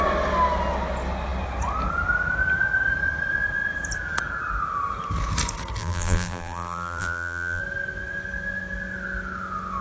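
Emergency-vehicle siren in wail mode: each cycle rises quickly, holds high, then slides slowly down, repeating about every five seconds. A few sharp clicks sound about five and a half seconds in.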